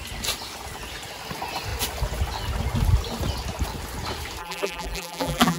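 Spring water trickling and pouring, with a low rumble that swells about halfway through and a few sharp clicks.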